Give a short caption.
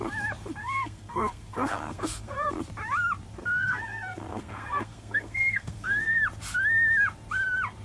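Newborn Labrador Retriever puppies, five days old, squeaking and whimpering.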